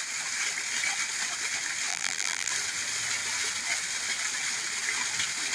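Steady splashing and running water from an inflow pouring into a koi pond.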